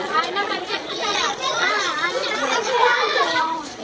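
A group of children chattering and calling out, many voices overlapping at once.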